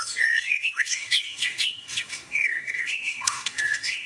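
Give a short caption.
White-rumped shama (murai batu) singing on and on: loud whistled phrases that glide up and down, broken by rapid trills and quick runs of clicking notes.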